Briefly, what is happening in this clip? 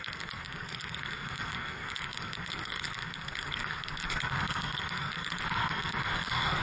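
Skis running through soft snow: a steady hiss with many small crackling clicks.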